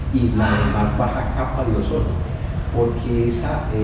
Cra., Medellín, Belén, Medellín, Antioquia, Colombia - Convesaciones inseperadas
Este pasillo misterioso se encuentra mojado porque está cerca a una piscina, de allí se pueden
analizar las pisadas de aquellos que han osado en adentrarse en el recóndito y frío pasillo a las
4:00 pm